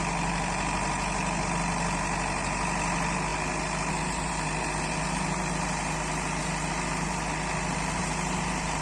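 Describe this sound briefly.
Diesel engine of a JCB 3DX backhoe loader running steadily while its backhoe arm is pressed down to lift the machine's front end.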